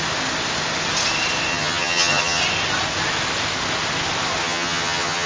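Steady fairground din around a running double Ferris wheel: an even hiss of ride machinery. A thin high tone sounds twice between about one and three seconds in, and a sharp click just after two seconds.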